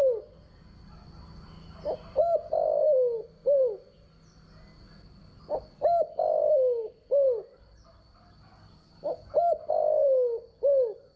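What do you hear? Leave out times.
Spotted dove cooing: a phrase of a few low notes.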